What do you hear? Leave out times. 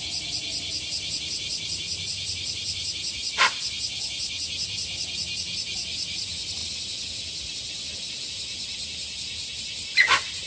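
Short, sharp warning calls from a hoofed animal.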